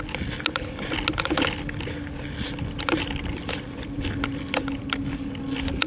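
Handling noise on a GoPro mounted under a model airplane that is being carried by hand: short sharp knocks and rubbing against the camera housing, over a steady low hum.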